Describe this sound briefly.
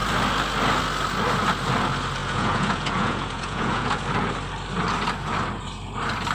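Tractor engine running steadily under load while pulling a square hay baler through rice straw, with the baler's mechanism knocking repeatedly over the engine noise.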